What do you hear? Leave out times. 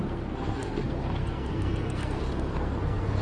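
Steady rush of a small creek's flowing water.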